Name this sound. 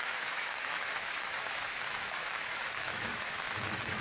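rain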